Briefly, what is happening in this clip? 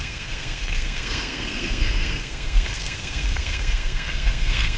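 Wind buffeting the action-camera microphone as a skier moves downhill, a steady low rumble, with the hiss and scrape of skis sliding on packed snow.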